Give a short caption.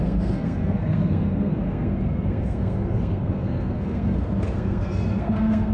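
Tram running along the street, heard from inside the car: a steady low rumble of wheels on rail and running gear, with a faint tone drifting slightly in pitch.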